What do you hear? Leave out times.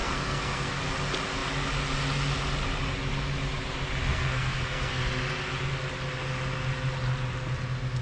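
A motor vehicle's engine running with a steady hum over a hiss, slowly fading away.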